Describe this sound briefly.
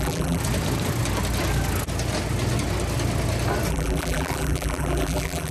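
Engines of Eastonmade hydraulic wood splitters running steadily, with occasional sharp cracks of wood splitting.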